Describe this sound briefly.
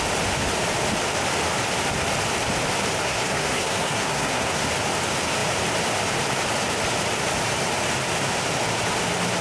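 Shallow river water flowing over a gravel bed, a steady, even rushing babble.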